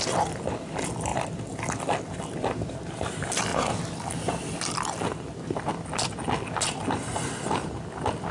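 A man chewing food close to a clip-on microphone: irregular clicks and smacks of the mouth, with a louder click about three and a half seconds in.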